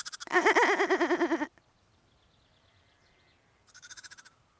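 Orphaned three-day-old lamb bleating: one long, quavering bleat of about two seconds, then a shorter, fainter call about three and a half seconds in.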